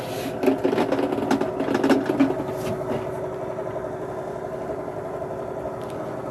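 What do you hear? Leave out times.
Bedini pulse motor and generator rig running with a steady hum.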